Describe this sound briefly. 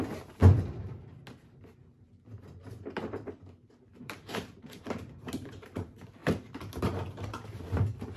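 Cardboard packaging being handled and a hard plastic socket-set case slid out of its cardboard box: rustling and scraping with scattered clicks and a few thuds.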